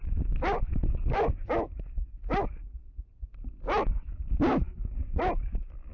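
American foxhound barking hard at a wild boar, about ten loud barks with a short gap about halfway, picked up right at the dog by a harness-mounted camera, under a steady low rumble of the dog's own movement against the mic.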